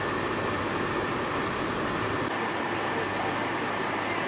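Steady rushing road and wind noise of a moving vehicle heard from inside, with a faint steady high whine.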